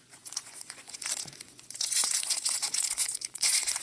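A foil Pokémon booster pack wrapper crinkling and tearing open, starting faintly and becoming loud and dense about halfway through. The wrapper is shredding as it tears.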